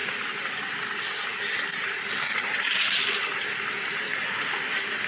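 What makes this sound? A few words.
rustling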